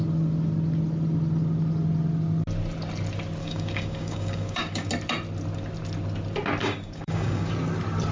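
Oil sizzling steadily in a frying pan as belyashi deep-fry. Sharp metal clinks and scrapes of a fork against the pan come in two short clusters, around the middle and again near the end, as the pies are turned.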